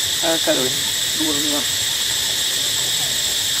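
Steady, unbroken chorus of forest insects, a continuous high-pitched drone with a thinner, higher whine above it. A person speaks briefly twice over it and again near the end.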